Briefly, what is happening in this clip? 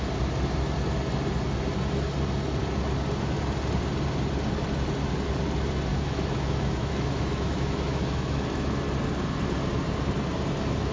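Steady engine and propeller drone of a light aircraft in cruise, heard from inside the cabin: an even, unchanging hum with a low steady tone.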